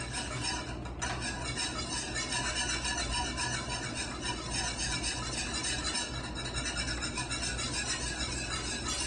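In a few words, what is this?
whisk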